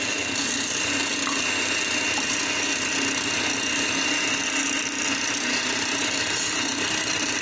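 Electric hand mixer running at a steady speed, a constant motor whine as its beaters whip gelatin-sugar syrup in a steel bowl. The syrup is being beaten until it turns white.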